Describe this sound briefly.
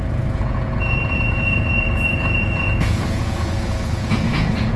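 Scania K320UA articulated bus with its DC09 five-cylinder diesel, heard from on board.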